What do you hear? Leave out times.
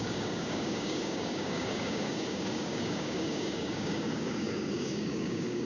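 R211A New York City Subway train arriving in the station: a loud, steady rumble of wheels and cars passing.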